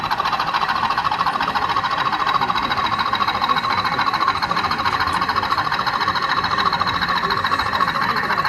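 Model train running on layout track: a steady, fast rattling buzz of its small electric motor and wheels on the rails.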